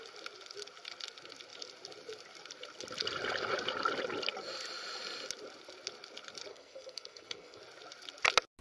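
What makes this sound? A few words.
budgerigar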